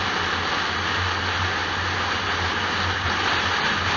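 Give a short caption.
A car's engine and tyre noise at motorway speed, heard from inside the car: a steady low hum with road roar over it, slowly getting louder.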